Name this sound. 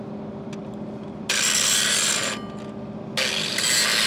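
angle grinder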